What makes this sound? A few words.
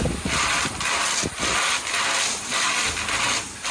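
sago grater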